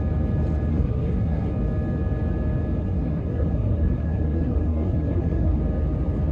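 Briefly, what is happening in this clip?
Airliner's jet engines running steadily at high power, heard from inside the cabin: a loud, even rumble with several steady whining tones over it.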